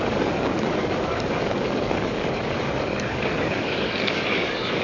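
Steady wind rush on the microphone of a camera riding on a cyclocross bike, mixed with tyre rumble and a few small rattles as the bike rolls over grass and onto a gravel road.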